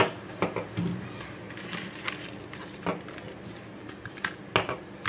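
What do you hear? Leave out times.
Irregular clicks and knocks of a plastic fidget spinner.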